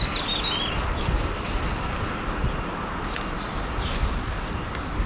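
Small birds chirping over a steady rushing outdoor noise, with a couple of sharp clicks in the middle. Near the end the noise drops and a short chirp repeats at even intervals.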